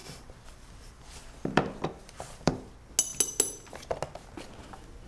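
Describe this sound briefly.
Shoemaker's hand tools working on a shoe: scattered taps and knocks.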